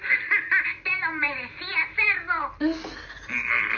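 Voices laughing and talking, with a short brighter burst of laughter near the end.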